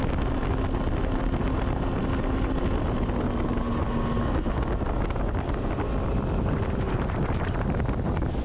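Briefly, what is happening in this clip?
Motorboat running across the water with heavy wind rushing over the microphone.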